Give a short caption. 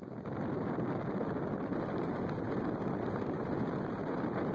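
A speedboat under way: a steady rush of wind buffeting the microphone over the boat's running noise.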